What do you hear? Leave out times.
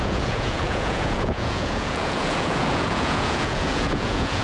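Whitewater rapids at high water rushing and breaking around a kayak, heard up close, with wind buffeting the microphone.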